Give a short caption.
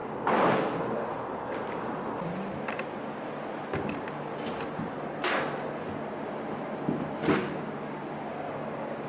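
Scattered knocks and bangs of a metal cabinet being carried up wooden stairs, over a steady background hum.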